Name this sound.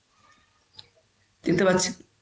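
computer mouse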